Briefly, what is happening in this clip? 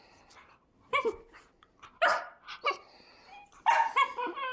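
A puppy's playful vocalising: many short yips and barks in quick bursts.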